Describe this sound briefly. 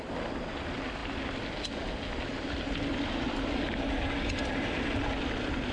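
Wind rushing over a handlebar-mounted action camera's microphone while a mountain bike rolls along a dirt trail, with steady tyre rumble and occasional knocks from bumps.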